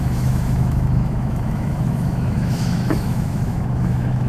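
Small outboard kicker motor running steadily with a low, even hum. A sharp click sounds right at the start and another about three seconds in.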